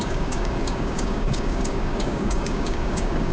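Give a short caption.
Bundled wiring and plastic connectors being handled behind a motorhome dashboard: rustling with a few sharp clicks and knocks.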